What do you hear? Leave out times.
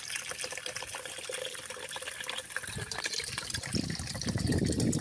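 Coconut water trickling and splashing from a freshly opened green coconut into a plastic container.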